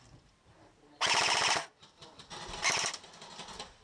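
Airsoft rifle firing two short full-auto bursts: a rapid, even rattle of shots about a second in lasting about half a second, then a briefer burst near three seconds.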